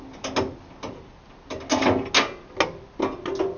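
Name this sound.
sawmill cover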